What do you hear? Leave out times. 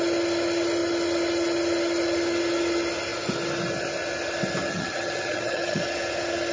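Small handheld 300 W heat gun running steadily, its fan and motor giving a constant hum with a steady whine, blowing hot air onto an SD card.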